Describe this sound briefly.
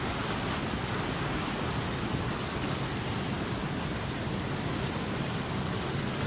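Whitewater rapids of a river rushing over boulders: a steady, unbroken rush of water.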